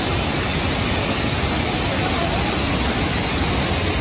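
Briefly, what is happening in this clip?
Steady rush of water falling at the Krang Shuri waterfall.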